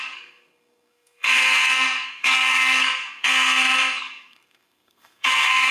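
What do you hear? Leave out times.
Simplex 2901-9838 and 2901-9845 fire alarm horns sounding together at the same pitch, set off by a pulled pull station. They sound in the temporal-three evacuation pattern.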